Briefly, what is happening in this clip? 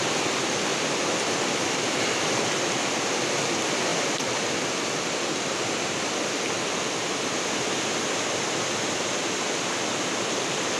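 Swift river current rushing past: a steady, even wash of water noise.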